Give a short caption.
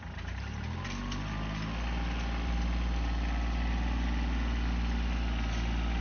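Kubota L3400 compact tractor's diesel engine working its front loader, revving up and down with the load.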